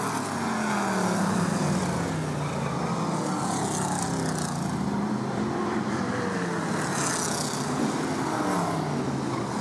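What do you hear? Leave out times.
Several BriSCA F1 stock cars' V8 engines racing at full throttle around a short oval. The engine pitch rises and falls over and over as the cars accelerate down the straights and lift for the bends, over a steady din of engines.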